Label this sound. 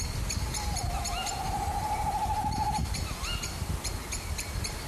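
owl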